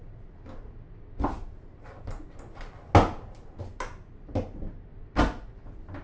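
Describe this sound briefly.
Hard plastic parts of a Graco Blossom high chair knocking and clicking as the seat back is pushed and slid into the seat base.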